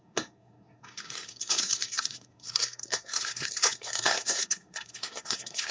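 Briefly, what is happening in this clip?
Foil wrapper of a football trading-card pack being torn open and crinkled.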